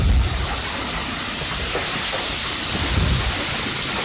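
Heavy rain pouring down onto wet, flooded pavement, a dense steady hiss. A low rumble of wind on the microphone dies away in the first half second.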